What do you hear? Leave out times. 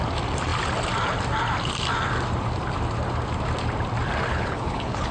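Small waves lapping and trickling among shoreline rocks, with a low steady hum underneath and a few faint ticks.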